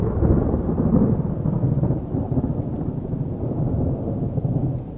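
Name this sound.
thunderstorm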